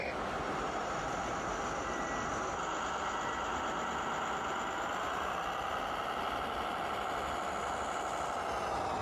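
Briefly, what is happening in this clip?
Electric drive whine of radio-controlled model trucks, with pitch that rises and falls as they drive over a steady background noise.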